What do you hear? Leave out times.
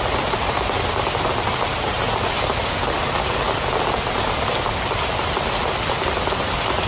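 Steady rain: an even hiss dotted with many small drop ticks, unchanging throughout.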